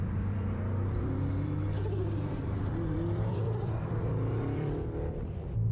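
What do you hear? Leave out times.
Car engine running and road noise heard from inside the cabin while driving in traffic, with a steady low drone and the revs rising and falling now and then.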